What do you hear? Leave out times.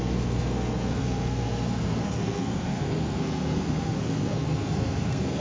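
Inside a 2012 Gillig Low Floor 40-foot transit bus under way: a steady low engine drone over road noise.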